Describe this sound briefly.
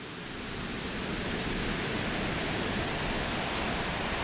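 Loud rushing of churning floodwater, an even roar with no distinct tone.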